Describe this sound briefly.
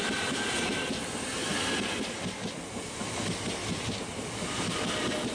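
Southeastern Class 465 Networker electric multiple unit departing and rolling past close by, its wheels clattering over the rail joints.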